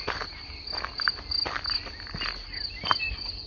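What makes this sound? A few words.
footsteps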